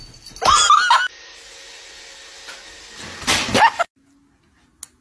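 Two short pitched cries from an animal or person, one a little after half a second in with a wavering pitch and one about three and a half seconds in, with a thump just before the first.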